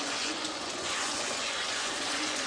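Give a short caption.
A ground-meat mixture with sour cream sizzling steadily in a hot pan while a spatula stirs it through.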